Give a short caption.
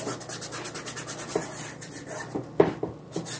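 Hands rubbing and smoothing an adhesive silkscreen transfer down onto a magnetic chalkboard surface to press out lumps and bumps: a run of short, irregular rubbing strokes with a few louder swipes.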